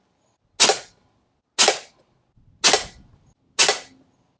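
A .22 Diana Bandit pre-charged pneumatic air pistol being fired in a slow string, about one shot a second: four sharp cracks that die away quickly, with a fifth right at the end.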